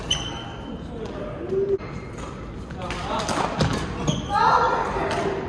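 Doubles badminton rally: sharp clicks of rackets hitting the shuttlecock and footfalls on the court, with short shoe squeaks, echoing in a large sports hall.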